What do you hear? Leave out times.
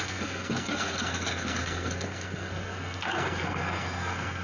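Komatsu crawler excavator's diesel engine running at a steady drone, while bucketloads of soil and stones crash and rattle into a dump truck's bed several times.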